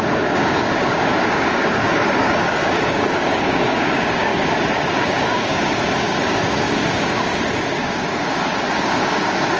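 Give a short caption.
Rushing water of a rocky river, a steady full noise of water pouring over and between boulders.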